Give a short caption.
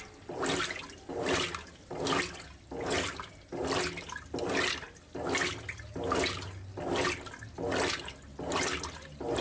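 Mueller Energy 8 kg top-load washing machine agitating a load of whites at a low water level.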